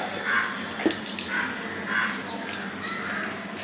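Close-up wet eating sounds: fingers mixing rice and fish curry on a steel plate, with chewing and a couple of sharp clicks. Crows caw several times in the background, about once a second.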